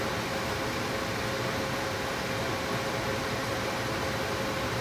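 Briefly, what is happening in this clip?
Two-stage gas furnace running in low stage, with its inducer motor, burner and circulating blower all on: a steady rush of air with a thin steady hum.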